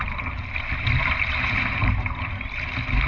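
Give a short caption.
Single scull running through the water under racing strokes.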